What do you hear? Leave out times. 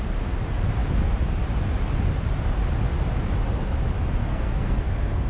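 Wind buffeting the microphone of a camera on a paraglider in flight: a steady low rumble.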